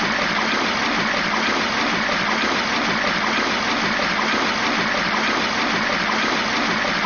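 Steady rush of water pouring from a spout into a stone spring tank.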